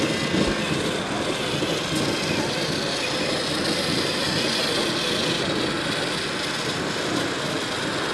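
Radio-controlled scale construction models running: a steady mechanical motor noise, with a higher whine that swells in the middle and fades again.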